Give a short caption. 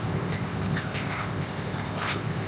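Onions, rice noodles and shrimp sizzling on a flat-top Mongolian barbecue griddle while being stir-fried with metal spatulas, with a few sharp spatula clicks and scrapes on the steel. A steady low hum runs underneath.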